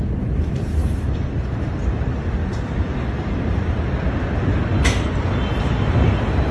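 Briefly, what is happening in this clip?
Steady low rumbling noise on a handheld phone's microphone.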